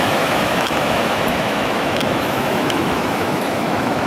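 Ocean surf washing steadily onto the beach, with a few light clicks in the first three seconds.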